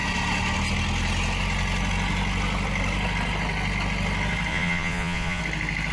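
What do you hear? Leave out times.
Komatsu D20P bulldozer's diesel engine running under varying load, its note shifting up and down several times.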